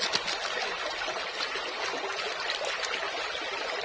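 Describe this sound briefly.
Shallow stream trickling steadily over rocks.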